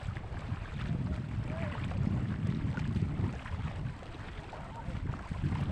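Wind buffeting the phone's microphone, a steady, uneven low rumble, with faint distant voices now and then.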